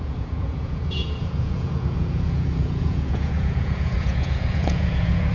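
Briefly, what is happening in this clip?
A motor running steadily with a low hum.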